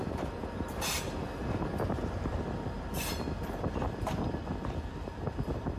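Diesel-electric locomotive rumbling as it rolls along the track, with a few brief high-pitched wheel squeals.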